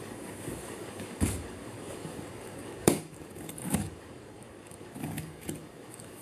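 Cardboard shipping box handled while a pen is jabbed and dragged along the packing tape on its seam to cut it open: several sharp knocks and scrapes, the loudest about three seconds in.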